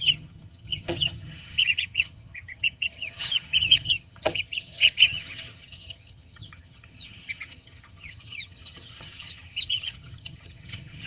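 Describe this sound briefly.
Ducklings peeping.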